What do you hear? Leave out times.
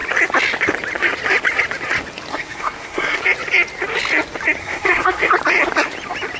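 A flock of mallard ducks and other waterfowl calling over one another while being fed.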